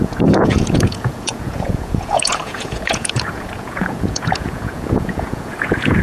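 Water splashing and sloshing at a kayak's side as a fish is let go into the sea, loudest about half a second in, followed by scattered small splashes and sharp clicks against the hull.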